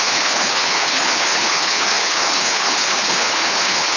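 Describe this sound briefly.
Rushing water of a mountain-stream waterfall.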